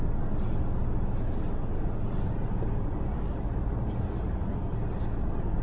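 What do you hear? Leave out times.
A steady low rumble, with faint soft pats and presses of hands kneading bread dough on a floured counter.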